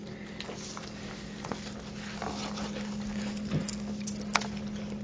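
Soft wet licking and towel rustling as a Bichon Frise mother cleans her newborn puppy, with scattered faint clicks over a steady low hum.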